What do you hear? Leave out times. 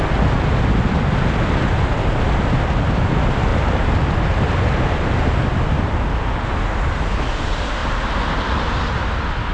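Car driving on city streets: a steady low rumble of engine and road noise.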